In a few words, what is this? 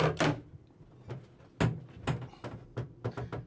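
handling knocks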